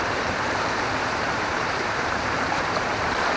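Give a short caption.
Water rushing steadily over rocks in a shallow stream.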